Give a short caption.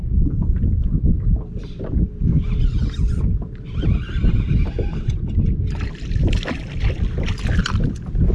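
Small waves lapping and slapping against a bass boat's hull under a faint steady hum.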